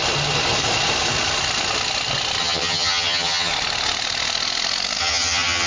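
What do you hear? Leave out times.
Diesel engine of a three-axle off-road trial truck working through a rough course.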